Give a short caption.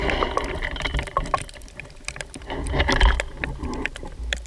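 Underwater sound picked up through an action camera's waterproof housing.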